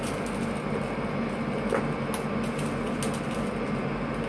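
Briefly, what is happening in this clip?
Steady hum and hiss of an electric cooktop heating a nonstick frying pan, with a few short knocks.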